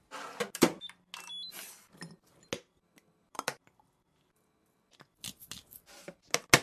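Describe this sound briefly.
Kitchen food-prep handling sounds.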